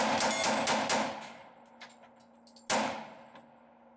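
Glock 27 .40-calibre compact pistol fired in a fast string of about six shots in just over a second, then one last shot about three seconds in, emptying the magazine. Faint clangs of steel targets being hit sound between the shots.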